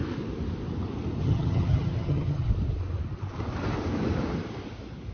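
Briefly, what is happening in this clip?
Wind buffeting the microphone over the wash of waves on the shore. It swells in gusts.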